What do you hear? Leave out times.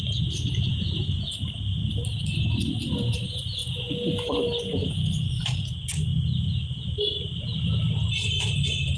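Steady high-pitched insect drone over a low rumble, with a few scattered clicks.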